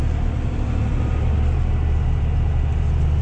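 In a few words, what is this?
tractor engine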